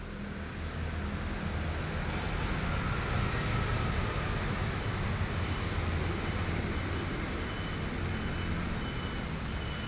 Jungli City, Taoyuan County - Noise
Traffic Noise, Factory noise, Sony PCM D50+ Soundman OKM II